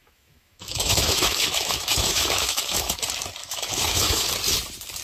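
Clear plastic packaging crinkling and rustling as it is handled. It starts about a second in, after a short gap of dead silence.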